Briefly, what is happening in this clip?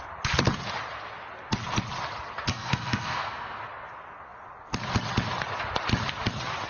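Close-range automatic gunfire from a machine gun and rifles in a firefight, with each shot echoing through the forest.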